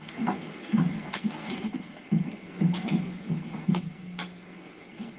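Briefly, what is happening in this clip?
Irregular knocks, thuds and clatter of harvested oil palm fruit bunches being handled and loaded onto a pickup truck.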